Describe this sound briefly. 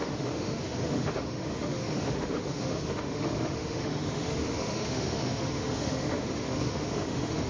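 Khlong Saen Saep canal express boat under way at speed: its engine running steadily under the rush of churning water along the hull.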